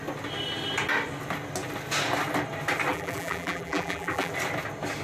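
Wooden spatula stirring and scraping a thick mashed-potato filling in a steel pan, with a few sharp knocks of the spatula against the pan.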